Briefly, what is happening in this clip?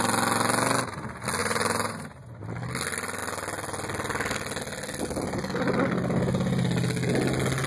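Demolition derby car engine revving up and easing off again and again as the car is driven hard, with its pitch rising and falling.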